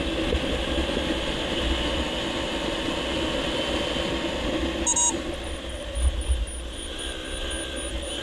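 100cc motorcycle engine running steadily at road speed, with wind and road noise. A short loud beep sounds about four and a half seconds in, followed by a faint high-pitched beeping, about four a second, for the last three seconds.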